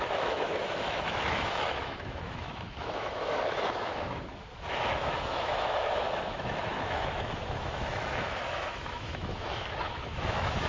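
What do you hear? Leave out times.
Skis scraping over hard-packed snow during a descent, mixed with wind rushing over the microphone.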